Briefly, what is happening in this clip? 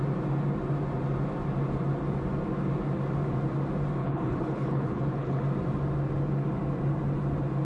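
Ship's machinery running: a loud, steady engine drone with a deep hum and a stack of overtones that holds unchanged throughout.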